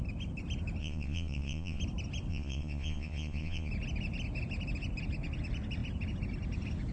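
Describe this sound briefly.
Nature-sound ambience.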